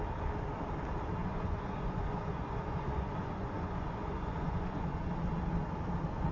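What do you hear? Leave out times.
Wind rumbling on the microphone and steady tyre road noise from a fat-tyred Himiway Zebra e-bike rolling along a tarmac road.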